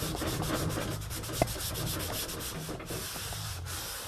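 A cloth rubbing back and forth over the glossy deck of a kneeboard, wiping off a water-based ink alignment mark, with a brief click about one and a half seconds in.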